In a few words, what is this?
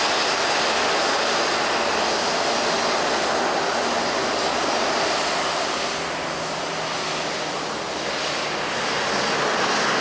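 jet engine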